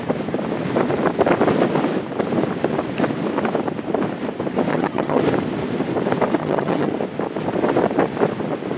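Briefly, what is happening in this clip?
Strong, gusty wind blowing across the microphone: a steady rush with crackling buffets that swells and eases with the gusts.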